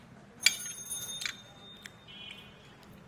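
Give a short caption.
A metal spoon clinking and scraping against a ceramic plate while eating rice.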